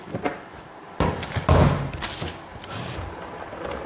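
An RC monster truck chassis being turned over and set down on a table: a knock a little past a second in, then a louder thud of the chassis landing half a second later, followed by faint handling clatter.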